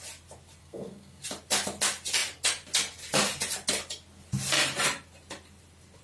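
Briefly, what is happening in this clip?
Tarot cards being shuffled by hand: a quick run of flicking taps.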